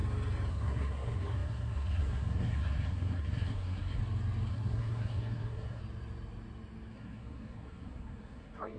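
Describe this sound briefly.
An MBTA HSP-46 diesel locomotive pushing a departing commuter train of bilevel coaches past at close range.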